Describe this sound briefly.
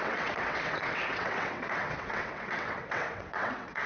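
Audience applauding.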